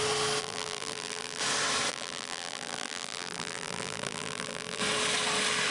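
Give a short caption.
25-horsepower electric DuroVac DVP vacuum system running, drawing air and water hard through a 3-inch hose nozzle plunged beneath the water surface to pick up golf balls.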